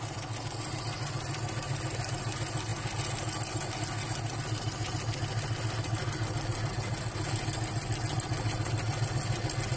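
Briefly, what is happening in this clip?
Industrial aari embroidery machine running steadily as it stitches a looped cord pattern.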